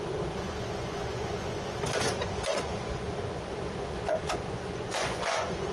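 About six sharp plastic clicks and clacks in two bunches as the black plastic air duct over the processors of a Sun Fire V240 server is unclipped and lifted out, over a steady hum.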